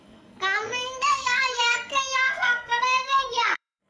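A young boy singing a short high-pitched phrase. It starts about half a second in and is cut off abruptly just before the end.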